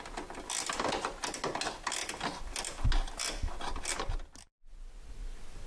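A 10 mm ratchet spanner clicking as a bracket nut is tightened, a run of sharp clicks a few a second that cuts off suddenly about four and a half seconds in.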